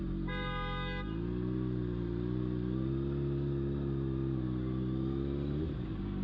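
Sportbike engine running, then pulling away from about one and a half seconds in, its pitch rising and wavering before dropping about five and a half seconds in. A horn sounds once, briefly, about half a second in.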